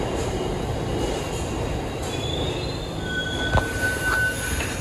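New York City 1 train subway cars running through the station with a steady rumble that slowly fades, the wheels squealing in thin high tones from about one and a half seconds in. A single sharp click comes near the middle.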